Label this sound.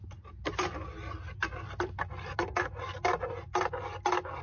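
spoon stirring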